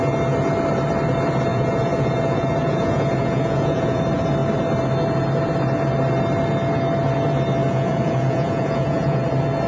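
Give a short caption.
Mil Mi-8 helicopter in flight, heard from aboard: loud, steady turbine and rotor noise with a constant high whine, unchanging throughout.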